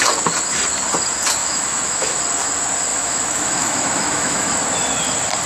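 Insects chirring steadily in a continuous high-pitched buzz, with a few faint ticks and one sharper click about five seconds in.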